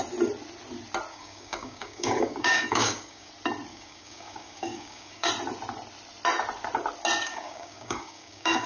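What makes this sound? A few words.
stirring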